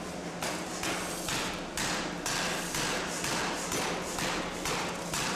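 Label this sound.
forging hammer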